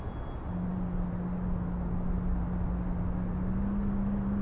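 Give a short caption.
Steady outdoor background rumble and hiss.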